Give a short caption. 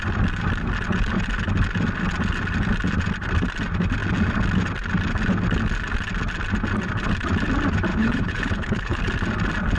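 Wooden toboggan sliding downhill over packed snow: a steady rushing, scraping noise from the runners on the snow, mixed with the rush of air past the sled-mounted microphone.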